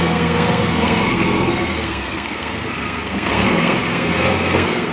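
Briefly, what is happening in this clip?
JCB 3DX backhoe loader's diesel engine running under working load as the front loader bucket is raised. A higher whine rises and falls over the engine note.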